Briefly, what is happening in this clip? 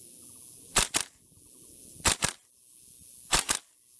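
VFC HK416D gas-blowback airsoft rifle fired in single shots.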